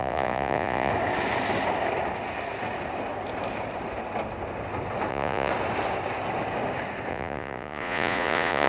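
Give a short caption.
Heavy rain pounding on the metal body of a Volkswagen Kombi van in a storm, with gusting wind, heard from inside the van.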